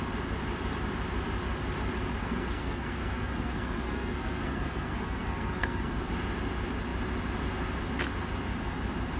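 Steady low background hum with a few faint clicks of a thin pry tool against the tablet's metal back cover as it is worked along the edge. The clearest click comes about seven and a half seconds in.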